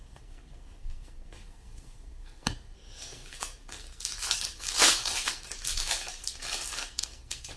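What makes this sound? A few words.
card pack wrapper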